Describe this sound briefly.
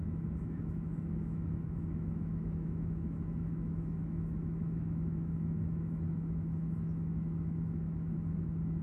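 Cabin noise of a Boeing 737-800 taxiing slowly to the gate: a steady low rumble with a constant hum from the idling engines and cabin air.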